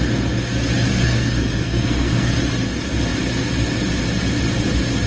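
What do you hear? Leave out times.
South Bend Heavy 10 lathe running with its three-jaw chuck spinning while the tool turns down a treadmill roller flange held on a mandrel to bring it to diameter: a steady machine hum under the hiss of the cut.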